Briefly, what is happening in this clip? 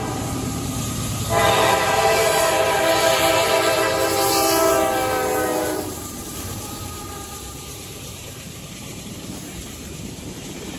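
Diesel freight locomotive's chime air horn sounding the grade-crossing signal: two long blasts, a short one and a final long one. Under it, the rumble of a fast-approaching empty coal train grows louder and carries on after the horn stops.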